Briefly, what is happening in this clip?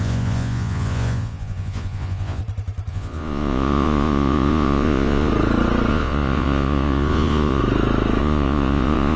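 Enduro dirt bike engine running while riding off-road.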